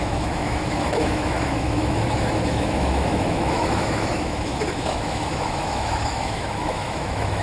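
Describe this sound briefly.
Outdoor track noise.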